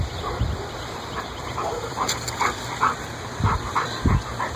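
Labrador retriever making short, soft sounds that repeat about twice a second, with two dull thumps near the middle.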